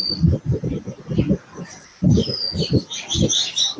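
Birds chirping, short high whistled notes at the start, around the middle and in a quick cluster near the end, heard through a video-call microphone over irregular low thumps.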